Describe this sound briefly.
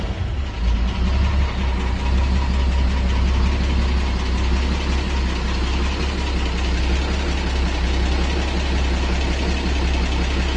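Six-cylinder Volvo marine diesel engine from the 1960s starting from cold.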